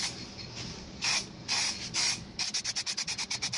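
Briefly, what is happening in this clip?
Handheld electric sander running steadily on the cabinet's side panel, with a constant motor hum.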